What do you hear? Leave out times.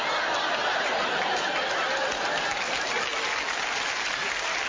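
Studio audience applauding steadily.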